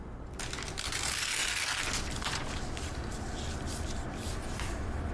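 Paper rustling and shuffling on a desk, with a louder swell of rustle lasting about a second early on, then quieter handling with a few light taps.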